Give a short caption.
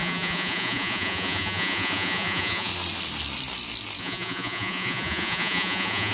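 Flex shaft rotary tool spinning a felt buffing wheel charged with Zam polishing compound against a ring.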